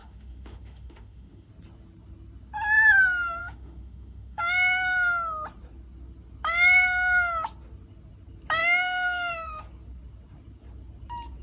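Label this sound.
cat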